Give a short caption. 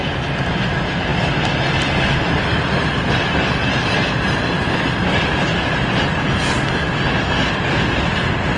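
Freight train of covered hopper wagons rolling past with its wheels clattering.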